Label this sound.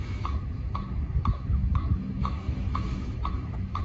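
metronome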